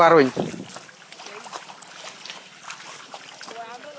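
A man's voice trails off in the first half second. Then come faint, scattered small splashes and ticks of hands pushing rice seedlings into a flooded, muddy paddy. A faint distant voice comes in near the end.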